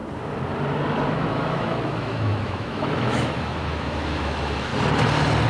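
Road traffic: a motor vehicle running close by, a steady low hum and rumble that swells after about a second and cuts off suddenly near the end.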